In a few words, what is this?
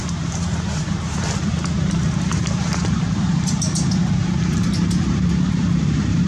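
engine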